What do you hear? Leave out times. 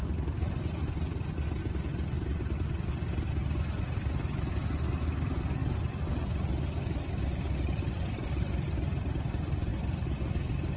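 Antique farm tractors, among them a Minneapolis-Moline, Farmalls and a John Deere, driving past in a line with their engines running at low speed: a steady, low-pitched engine rumble.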